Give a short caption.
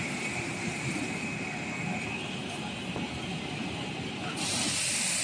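Stainless steel fruit and vegetable bubble washing machine running: water churning and bubbling in the tank under air agitation, with spray bars showering the apples.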